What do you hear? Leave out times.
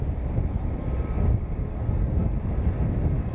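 City street traffic heard from a GoPro on a moving bicycle, under a heavy, steady low rumble of wind and road noise on the microphone.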